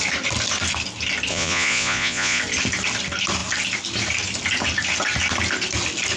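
A metal spoon mashing and stirring raw spiced beef mince with ginger-garlic paste in a bowl: a wet, squelching noise with a few sharp clicks of the spoon against the bowl.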